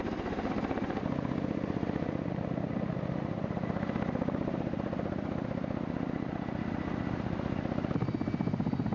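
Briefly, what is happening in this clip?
Kamov Ka-52 coaxial-rotor attack helicopters flying low and hovering, with steady rotor noise and a rapid, even blade beat.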